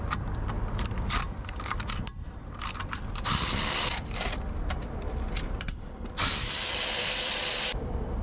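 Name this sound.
cordless ratchet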